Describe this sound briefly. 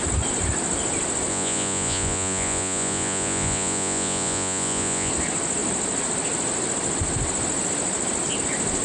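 Steady high-pitched drone of insects, with a few brief chirps and occasional soft low thumps.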